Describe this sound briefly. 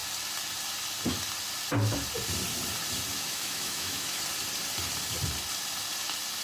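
Ground beef sizzling steadily as it fries in a pan, with a few knocks of a utensil stirring it against the pan.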